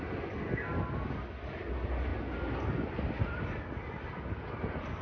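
Jet engines of a four-jet military formation flying past, a continuous loud jet noise.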